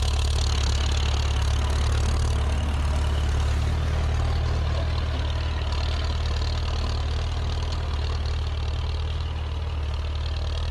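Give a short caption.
Ford 6610 tractor's four-cylinder diesel engine running steadily through a loud exhaust.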